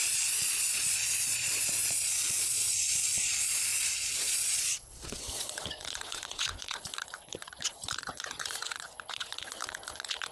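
Aerosol spray-paint can spraying in one steady hiss for about five seconds, cutting off sharply, followed by irregular crunching and clicking for the rest.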